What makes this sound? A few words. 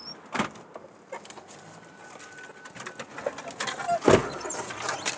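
car door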